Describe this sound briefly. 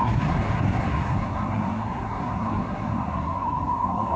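Thunderstorm wind and rain buffeting a phone microphone, a dense low rumble throughout.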